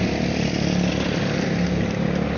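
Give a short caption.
Steady engine drone with a rushing noise over it.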